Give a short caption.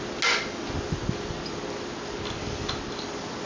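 Small clicks and ticks of a Phillips screwdriver working the tiny screws that hold a laptop LCD panel in its lid.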